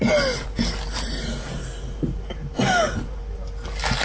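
A woman coughing twice: a short cough about a quarter second in and a louder one near three seconds in.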